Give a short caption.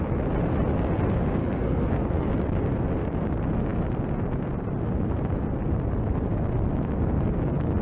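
Steady rush of wind over a car-mounted action camera at track speed, with the car's running and road noise underneath.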